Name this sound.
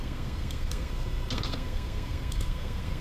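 mouse and keyboard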